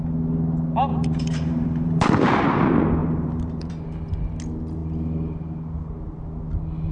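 A single .410 shot from a Thompson Contender single-shot pistol about two seconds in; the report echoes for about a second. A steady low hum runs underneath.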